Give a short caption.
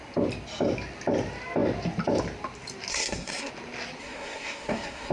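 Close-up mouth sounds of eating pani puri.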